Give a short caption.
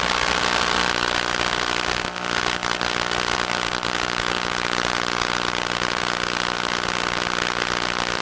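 Electric motor and propeller of an FPV RC plane running at steady throttle, heard through the onboard microphone as a steady hum mixed with wind rush.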